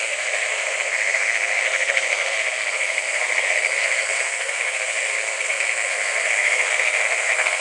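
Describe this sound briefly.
Night chorus of frogs and insects in a rice paddy.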